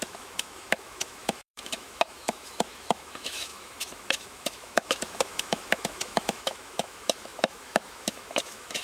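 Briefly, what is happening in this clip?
Pestle pounding in a mortar.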